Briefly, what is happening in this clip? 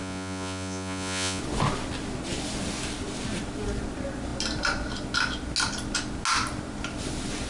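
Scattered small clicks and taps from objects being handled.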